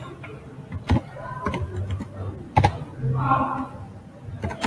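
Typing on a computer keyboard: separate key clicks spaced out at first, then a quicker run of keystrokes near the end.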